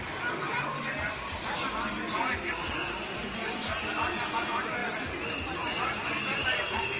Liebigstraße, Frankfurt am Main, Deutschland - 12th February 2022
This is a recording I was hesitating to upload. It documents sounds of a demonstration of people, who think that their freedom is in danger cause of the pandemic measures that were taken by local governments as well as the federal government in Germany. So this documentation does not seek to propagate the topics the demonstraters would like to spread, but rather to give them to listen to as a puzzeling event. The recording starts at the park and walks within the domonstration for a while at different heights. At a certain point I stand aside and the demonstrators pass by. I join them again until the demonstration is stopped due to certain terms (wearing masks beyond others) they did not fulfill. Several police anouncements are heard. I then switched sides and stand with some people who demonstrated against this demonstration, shouting slogans like: "Maske auf, Nazis raus".